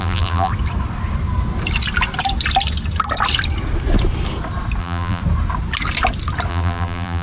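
Water splashing and dripping in a plastic bucket as a hand dips in among small fish and lifts out, in several short bursts of little splashes.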